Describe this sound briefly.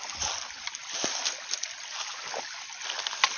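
Small shallow spring-run creek trickling steadily over its bed, with scattered sharp crunches and crackles of dry leaf litter being stepped on.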